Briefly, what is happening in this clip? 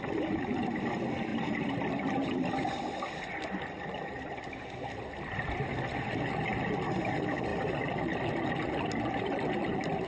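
Underwater sound of scuba breathing through a regulator, heard through an underwater camera housing.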